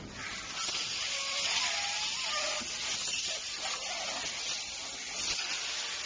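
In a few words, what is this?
machinery hiss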